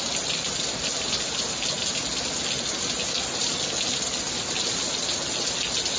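Heavy summer rain falling steadily: a dense, even hiss with many sharp drop impacts close by.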